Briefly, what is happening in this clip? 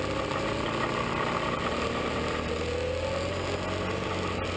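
ATV engine running while riding along a rough trail, with a steady low drone and a pitch that rises and falls gently with the throttle.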